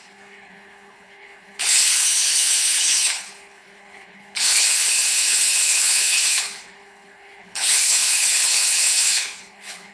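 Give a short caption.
Makita cordless drill pre-drilling pilot holes through a plywood panel.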